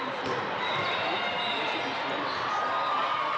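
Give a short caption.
Busy indoor volleyball tournament hall: many voices and shouts echoing in a large room, with sharp ball contacts and several short, high referee whistles from the courts.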